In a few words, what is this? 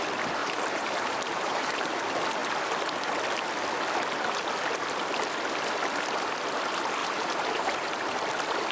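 stream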